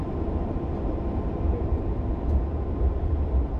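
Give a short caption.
Steady mechanical hum with a low rumble and faint steady whining tones from the cooling equipment at a Tesla Supercharger stall.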